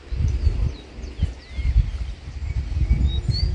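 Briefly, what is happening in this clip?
Birds chirping.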